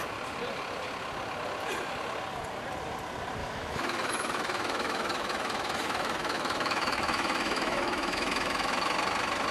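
Street ambience with a vehicle engine idling and faint voices in the background; the sound jumps abruptly louder about three and a half seconds in.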